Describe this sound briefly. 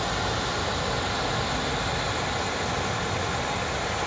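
Water spilling over a low concrete weir and churning into white water below, a steady rushing noise.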